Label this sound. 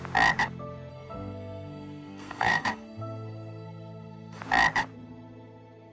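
frog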